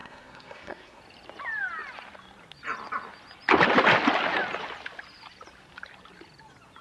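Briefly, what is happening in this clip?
Crocodile hatchlings giving short, high, falling chirps several times, their calls for their mother.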